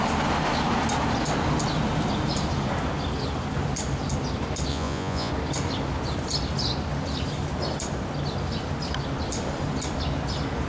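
1979 Honda CBX1000's air-cooled inline-six engine idling steadily through its six-pipe exhaust, a low even hum, while small birds chirp every second or so over it. A passing vehicle fades away in the first second or two.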